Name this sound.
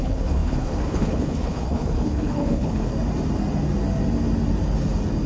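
bus engine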